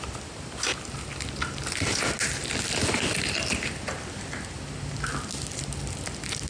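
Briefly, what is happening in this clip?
Foam-bead slime (floam) crackling and crinkling as it is squeezed, stretched and pulled apart by hand: faint, in two spells of dense crackles with a few sharper clicks between.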